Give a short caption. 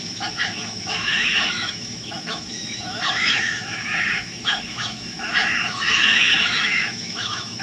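Commotion of a crowded flock of brown pelicans: irregular rustling, wing flaps and clacks from the jostling birds, over a steady high-pitched tone.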